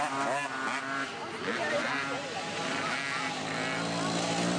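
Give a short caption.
Mini dirt bike engines revving up and down as the bikes ride the trail, several pitches rising and falling at once.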